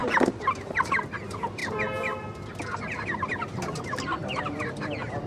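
A caged flock of white broiler chickens clucking and chirping, many short calls overlapping throughout, with one longer call of steady pitch a little past one and a half seconds in.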